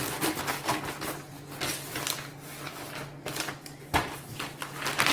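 Plastic storage pouch and paper cross-stitch pattern sheets rustling as they are handled and pushed back into the pouch, in irregular bursts, with a single thump about four seconds in.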